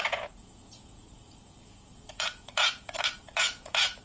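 Metal spoon scraping and knocking against a granite mortar, working out the last of a pounded herb paste. There is a short scrape at the start, then after a pause a quick run of short sharp scrapes and knocks.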